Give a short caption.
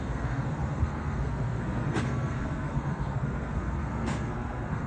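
Steady road traffic noise from a city intersection with cars driving through, under a low hum.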